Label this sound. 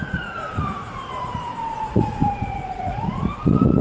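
police siren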